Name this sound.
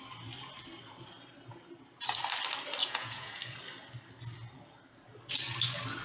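deep frying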